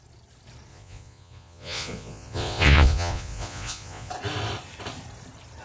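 Handling noise: rustling about one and a half seconds in, then one loud thump about two and a half seconds in, followed by a few lighter clicks.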